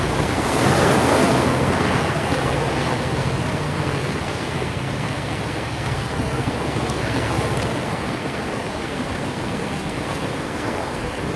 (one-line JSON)
{"title": "Jiayo, Koto island - sound of the waves", "date": "2014-10-29 09:37:00", "description": "On the coast, sound of the waves\nZoom H2n MS +XY", "latitude": "22.06", "longitude": "121.51", "altitude": "6", "timezone": "Asia/Taipei"}